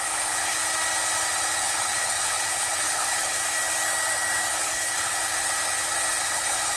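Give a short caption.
CNC router spindle milling a bowl into a hardwood block: a steady high whine with the rasp of the bit cutting wood. It is louder during the roughing pass.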